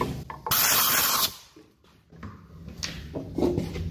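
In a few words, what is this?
air blast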